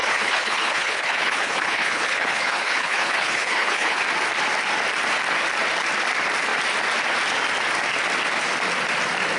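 Audience applauding: steady, dense clapping that starts to thin out near the end.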